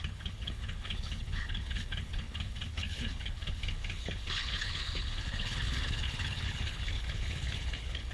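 An engine idling, with a steady low rumble and a fast, regular ticking over it.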